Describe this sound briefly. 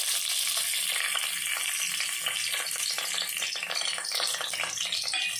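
Mustard seeds, cumin and white urad dal frying in hot oil in an aluminium pressure cooker: a steady sizzle with many small pops and crackles as the seeds splutter, the tempering stage of the dish.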